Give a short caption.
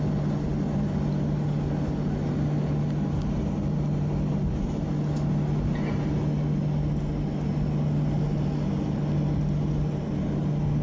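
Boeing 737 passenger-cabin noise while taxiing: a steady engine and air-system drone with a constant low hum.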